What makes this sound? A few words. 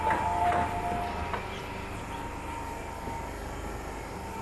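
train door chime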